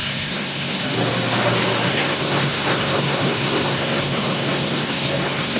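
Steady hiss of a dental suction line running during work on a tooth.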